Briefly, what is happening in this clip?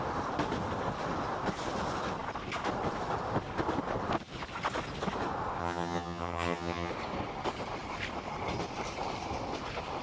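Train running across a railway bridge, heard from aboard: a steady rumble and rattle of the coaches, with repeated clickety-clack of the wheels over the rails.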